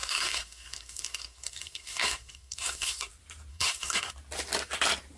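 Packaging being handled, crinkling and rustling in a run of short scrapes, with one sharp click about two seconds in.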